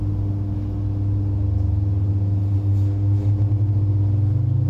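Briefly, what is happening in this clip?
Metro Cammell (MLR) electric multiple unit accelerating away from a station, heard from inside the passenger car.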